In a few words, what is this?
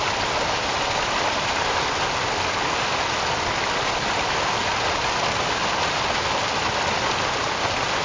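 stream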